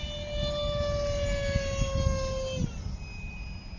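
Electric ducted fan of a Top RC Hobby Jet Star RC jet whining in flight. Its pitch slides slowly down, then drops and fades about three seconds in. Wind rumbles on the microphone.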